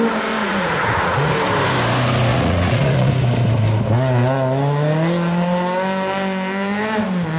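Rally car engine passing on a stage: the note drops within the first second as it slows, then climbs steadily for several seconds as it accelerates hard, dipping briefly about seven seconds in before holding high.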